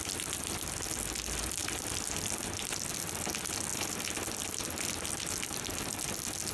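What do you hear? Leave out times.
Heavy rain falling steadily into a shallow puddle on pavement: a dense, even patter and hiss of drops splashing into standing water.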